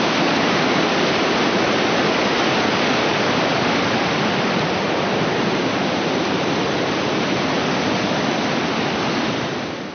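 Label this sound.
stream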